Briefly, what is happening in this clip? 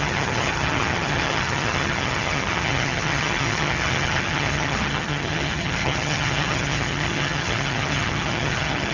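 Steady rushing noise of rain and traffic on a waterlogged street.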